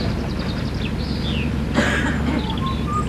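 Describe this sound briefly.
Birds singing and chirping over a steady low engine hum.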